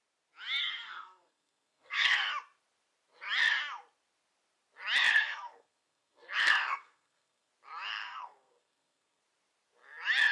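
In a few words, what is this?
cat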